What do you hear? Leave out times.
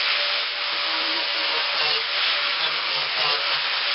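Angle grinder stripping paint from the steel shell of a well-water pressure tank: a steady grinding rush over the motor's even tone.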